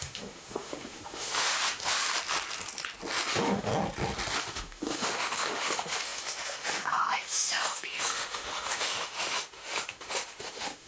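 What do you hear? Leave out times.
Hands handling a quilted pink fabric makeup bag with a satin ribbon and lace trim: close-up rustling and crinkling of fabric as the ribbon is eased off and the zipper is pulled open.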